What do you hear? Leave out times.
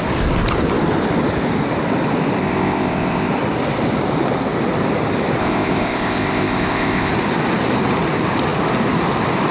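Mountain stream rushing over rocks and small cascades, a steady even rush of water.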